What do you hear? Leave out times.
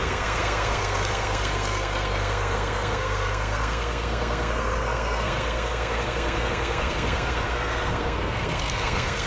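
Diesel engine of farm loading machinery running steadily, with its note shifting a little now and then.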